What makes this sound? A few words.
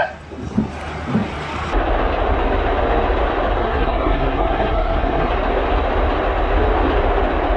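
truck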